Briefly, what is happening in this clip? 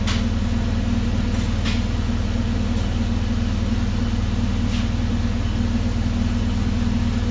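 Forklift engine idling steadily, with scattered clinks and clanks of chain and tools as the lift chain is rigged to the tractor engine.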